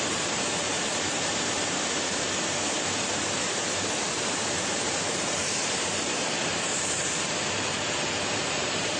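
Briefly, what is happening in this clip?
Steady, loud rushing noise of machinery on a PVC pipe production line, with a faint steady hum under it.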